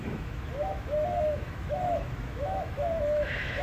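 A dove cooing: a run of soft, low coos, about one every half second to a second.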